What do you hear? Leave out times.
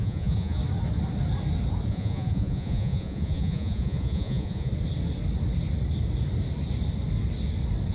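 Evening ambience of crickets and other insects, chirring steadily in a high continuous drone over a low steady rumble.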